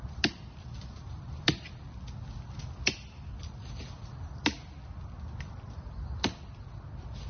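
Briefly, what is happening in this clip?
Hatchet chopping into the trunk of a dead standing tree.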